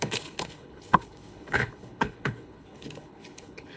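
A deck of tarot cards being handled: shuffled, with cards slipped out and laid down on a tray. The result is a string of short card flicks and taps, the sharpest about a second in.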